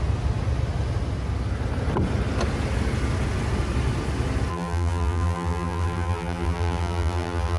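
Steady low rumble with one sharp knock about two seconds in and a lighter click just after it.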